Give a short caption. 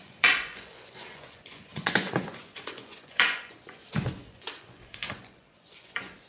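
Irregular knocks, light clatters and rustling as small objects are picked up, set down on a desk and packed into a backpack.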